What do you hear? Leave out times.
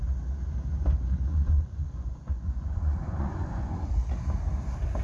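Case 721G wheel loader's diesel engine running steadily while clearing snow, with a few louder surges of rumbling.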